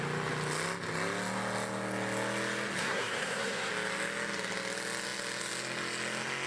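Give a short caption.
Mud-bog truck engine revving hard, its pitch wavering up and down with the throttle.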